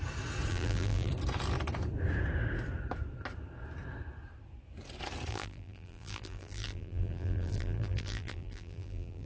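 A deck of tarot cards handled in the hands: short sliding scrapes and scattered light clicks of the cards, over a low steady rumble.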